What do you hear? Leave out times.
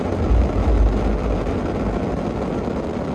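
Fireworks crackling and popping over a large outdoor crowd.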